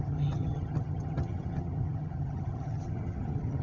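Inside a moving car: steady engine and road rumble with a faint steady whine, and a few light clicks scattered through it.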